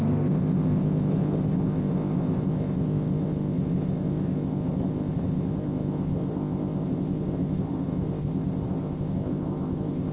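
Piston-engined propeller aircraft droning steadily in flight, a low, even engine hum with no change in pitch.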